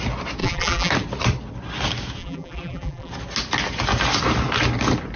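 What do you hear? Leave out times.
Hands handling a clear plastic binder envelope and paper dollar bills: irregular clicks, taps and crinkling rustles as the pouch is opened and the bills are pulled out.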